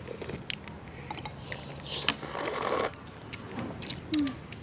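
Eating noodle soup: light clicks of spoons and chopsticks against ceramic bowls, with a slurp of noodles about two seconds in. A short low hum-like sound about four seconds in is the loudest moment.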